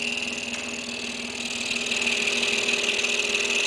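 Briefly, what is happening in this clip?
Excalibur scroll saw running with a steady whine, its fine 2/0 reverse-tooth blade cutting slowly along a tight curve in maple.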